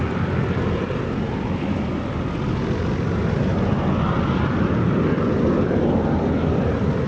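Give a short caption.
Aero L-29 Delfin's turbojet engine running.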